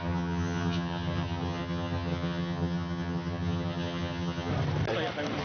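Vintage cycle car engine running with a steady low hum, which falls away about four and a half seconds in.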